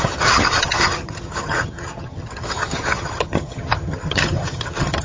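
Handling noise on a Transcend DrivePro Body 10 body-worn camera: rustling and scraping as a hand and clothing brush against it, with a sharp knock at the start and scattered clicks.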